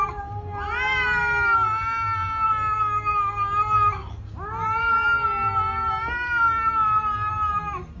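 A domestic cat yowling in a standoff with another cat: a brief call at the very start, then two long, steady-pitched yowls of about three and a half seconds each, each rising at the onset before holding level. This is a threatening, defensive yowl aimed at the other cat.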